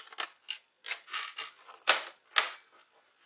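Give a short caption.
A small screwdriver clicking and scraping against the screws and plastic bottom cover of a Lenovo ThinkPad E450 laptop as the RAM access door is unfastened and pried loose. Irregular sharp clicks come in quick clusters, with short gaps between them.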